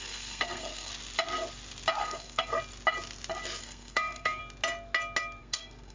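Sautéed onions, peppers and mushrooms sizzling in a frying pan as they are scraped out with a spatula. A dozen or so knocks of the spatula against the pan ring out, coming faster in the second half, while the sizzle thins as the pan empties.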